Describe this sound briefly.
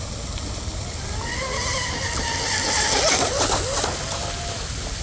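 Electric RC catamaran with a 2948 3450 kV brushless motor running fast past the bank.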